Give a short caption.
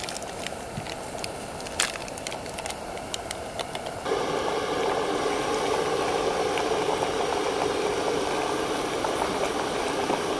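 Light rustling and a few sharp clicks as a drink-mix packet is handled over a mug.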